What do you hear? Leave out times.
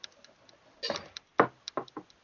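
A scattering of light, sharp clicks and ticks, like keyboard or mouse clicks.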